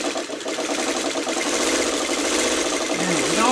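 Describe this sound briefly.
Sewing machine running at a steady speed, stitching fabric pieces together.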